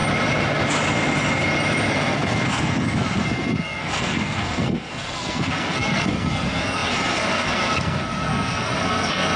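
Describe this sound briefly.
Heavy truck running under load, a dense low engine sound with a steady high-pitched whine over it and scattered knocks and clunks.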